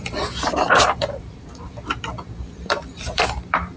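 A short soft hiss about a second in, then a few sharp clicks near the end, typical of a computer mouse being clicked and its scroll wheel turned.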